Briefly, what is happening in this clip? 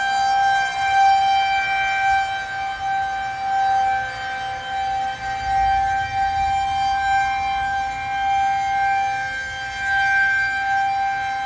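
Federal Signal 2001-130 rotating outdoor warning siren sounding a steady single-pitch wail for a tornado warning.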